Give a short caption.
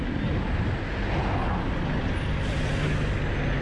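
Road vehicle driving through town traffic: a steady low engine drone with road noise, and a few brief hissy swells along the way.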